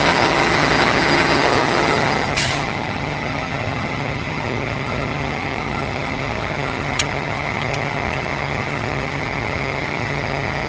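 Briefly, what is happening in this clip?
Steady loud drone of a cargo ship's engine-room diesel machinery.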